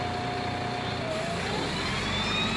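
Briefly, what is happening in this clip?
City bus drivetrain whining and running.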